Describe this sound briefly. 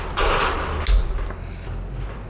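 Rustling of wires being handled into a plastic Wago-style lever connector.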